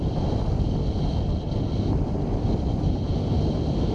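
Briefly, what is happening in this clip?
Steady, loud wind rush buffeting the microphone of a camera on a moving road bike.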